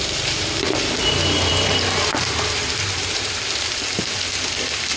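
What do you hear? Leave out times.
Diced onions sizzling in hot oil in a nonstick frying pan as mashed boiled potatoes are scraped in from a plastic bowl, with a few sharp clicks of utensil on bowl or pan.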